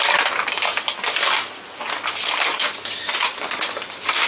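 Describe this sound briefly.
Irregular rustling and crinkling with scattered small clicks, from things being handled on a workbench.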